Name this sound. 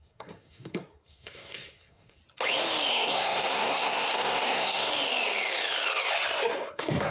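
electric chainsaw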